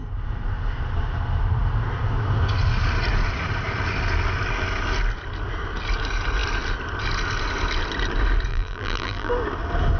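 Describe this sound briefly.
Wind buffeting a helmet-mounted camera and skateboard wheels rolling on asphalt at high speed on a downhill skateboard run, a steady rush with heavy low rumble.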